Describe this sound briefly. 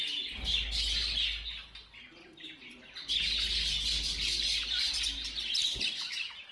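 A flock of caged budgerigars chattering and chirping continuously, many birds calling at once.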